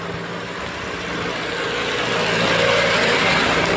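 A car driving past on an unpaved road: engine hum and tyre noise on the dirt and gravel grow louder to a peak about three seconds in, then fade as it goes by.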